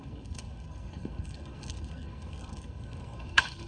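A baseball bat striking a pitched ball: one sharp, loud crack about three and a half seconds in, solid contact on a hit driven into the outfield gap for a double. A low steady background rumble runs beneath.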